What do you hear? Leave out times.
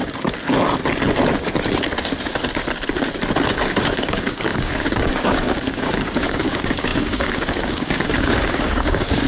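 Mountain bike riding down a rocky, gravelly trail: tyres crunching and pattering over loose stones, with steady rattling and clicking from the bike and a low rumble of wind on the microphone.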